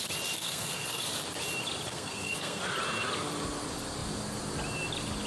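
Forest birdsong: a bird repeats a short high note about twice a second, stops, then starts again near the end. A lower call sounds about two and a half seconds in, and there is a light rustle of footsteps through undergrowth.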